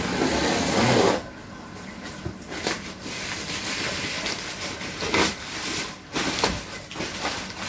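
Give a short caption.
Black plastic wrapping being torn and pulled off a cardboard box, rustling and crinkling.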